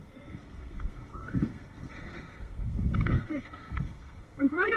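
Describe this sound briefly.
Footsteps crunching through snow, with bumps and rustling from handling a plastic sled, picked up close on a body-worn action camera's microphone.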